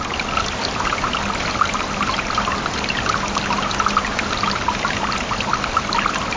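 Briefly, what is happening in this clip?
Running water trickling and splashing steadily, with a faint low hum underneath.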